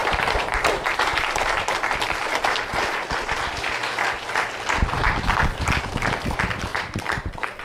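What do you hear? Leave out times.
A congregation applauding: dense, sustained clapping.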